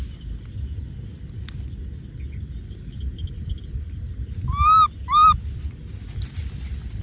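Two short, rising-then-falling cries from a baby macaque about four and a half seconds in, half a second apart, over a steady low rumble.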